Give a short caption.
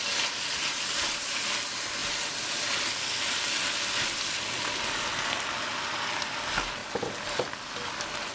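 Chopped vegetables and curry paste sizzling as they fry in a pot, stirred with a wooden spatula.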